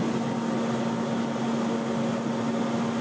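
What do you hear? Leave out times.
BAC Strikemaster's Rolls-Royce Viper turbojet running at takeoff power, heard loud and steady inside the cockpit during the takeoff roll.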